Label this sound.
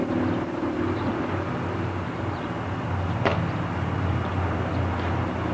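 engine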